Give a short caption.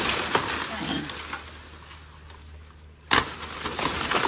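Rustling and crackling of a felled banana plant's large leaves and stalk as they are pulled and handled.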